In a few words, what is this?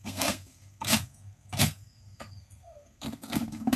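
yard tool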